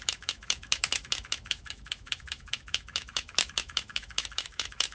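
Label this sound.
paint splattering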